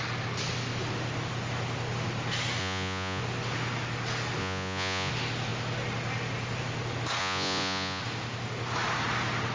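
Inline roller hockey play on an indoor rink: repeated short swishing scrapes, every second or two, of skates and sticks on the rink floor, over a steady low hum and the echo of a large hall.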